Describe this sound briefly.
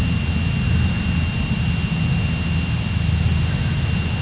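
A steady low rumble with a faint, steady high-pitched tone above it.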